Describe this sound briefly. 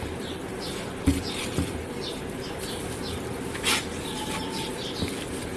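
A hand mixing mashed potato with spices on a ceramic plate, with a few soft knocks against the plate. Underneath runs a steady low hum with faint high chirps.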